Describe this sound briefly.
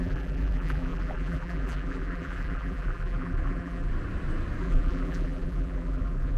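Wind buffeting the microphone outdoors: a steady, uneven low rumble with a faint hiss over it.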